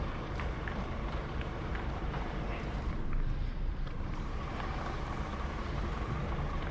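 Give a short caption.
DAF heavy recovery truck's diesel engine running steadily, a low even drone.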